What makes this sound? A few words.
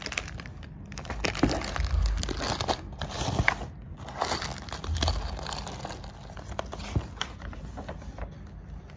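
plastic wrap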